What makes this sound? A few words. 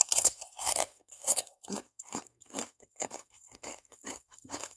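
chip chewing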